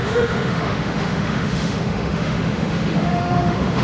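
Indoor ice rink during a hockey game: a steady low rumble, with a few brief, faint, distant shouts from players.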